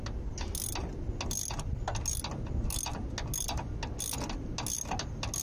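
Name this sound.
ratchet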